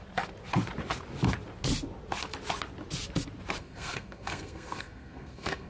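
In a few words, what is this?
pizza dough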